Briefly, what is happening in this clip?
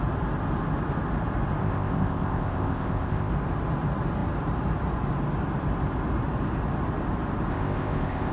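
Steady cabin noise of a Boeing 777-300ER in cruise: an even rumble of airflow and engines, strongest in the low end and unchanging throughout.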